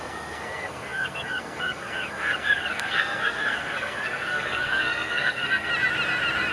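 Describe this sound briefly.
A flock of birds calling.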